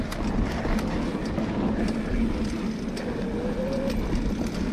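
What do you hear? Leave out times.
Off-road handcycle rolling over a loose dirt trail: a steady tyre rumble with scattered clicks and ticks from gravel and small rocks.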